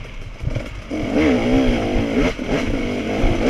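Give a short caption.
Off-road race vehicle's engine, heard from an onboard camera. It revs up and down repeatedly as the rider works the throttle over a rough, dusty dirt track, over steady wind rush and clatter from bumps.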